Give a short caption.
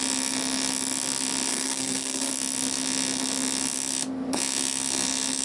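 AC TIG welding arc on cast aluminium from an Artec 260 AC/DC inverter TIG welder: a steady high buzz with hiss.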